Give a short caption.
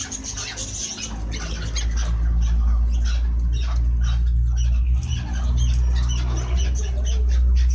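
Chukar partridges calling: rapid clucking and chattering notes in several bouts.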